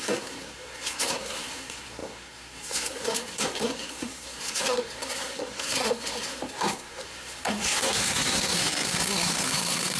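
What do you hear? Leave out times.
Cold start of a 1962 Snow Bird S-262 snowblower's small gasoline engine, frozen up from sitting in an unheated shed: irregular clicks and knocks from the starting attempt.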